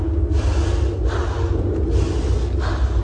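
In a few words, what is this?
breathing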